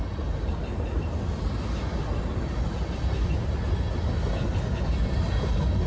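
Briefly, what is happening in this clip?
Diesel freight locomotive's air horn sounding the grade-crossing signal, several notes at once.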